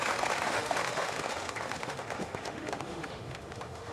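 Audience applauding, loudest at the start and dying away over the next few seconds, with some voices underneath.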